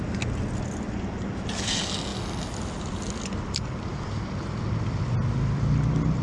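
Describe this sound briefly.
Wind rumbling on the microphone over river water.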